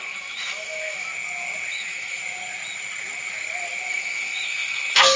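Steady high drone of insects, then about five seconds in a single sharp gunshot from a hunting rifle, followed by a short ring.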